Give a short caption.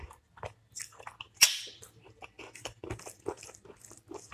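A person eating close to the microphone: crunching bites and chewing, with many small wet mouth clicks between a few louder crunches.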